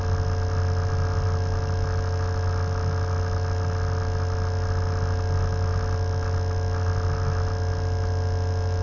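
Steady electrical hum with several constant tones, the background noise of the recording setup, with a single mouse click right at the start.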